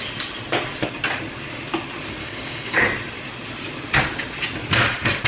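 Kitchen pantry cabinet being opened and things inside it handled: scattered knocks and clacks, the two loudest near the end.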